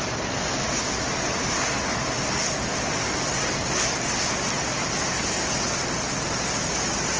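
Steady rumble with a rushing hiss of churned water: tugboat engines and propeller wash working against the container ship's hull.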